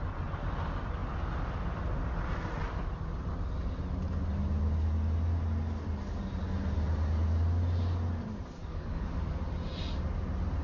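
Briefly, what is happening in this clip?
Scania S770's V8 diesel engine running as the truck pulls away slowly.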